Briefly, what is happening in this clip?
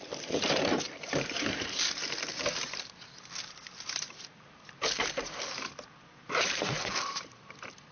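Electric motor and gear drivetrain of an Axial Jeep Wrangler Rubicon RC rock crawler whining under throttle. It comes in a few quick blips.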